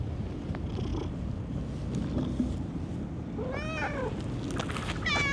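Domestic cat meowing twice: a short call that rises and falls about three and a half seconds in, then a falling meow about a second and a half later.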